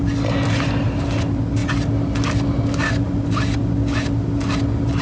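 A brush spreading Mod Podge over a fabric-wrapped tumbler, giving short scraping strokes about twice a second.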